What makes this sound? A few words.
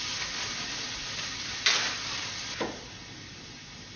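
frying pan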